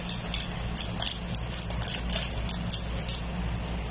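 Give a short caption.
Light, irregular crinkling and ticking of a thin wrapper being folded by hand around a small apple pie, over a steady low hum.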